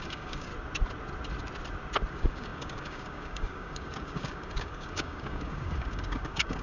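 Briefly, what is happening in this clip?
Scattered clicks, clinks and knocks of hand tools and metal battery-pack parts being handled, with occasional low thumps, over a steady background hum.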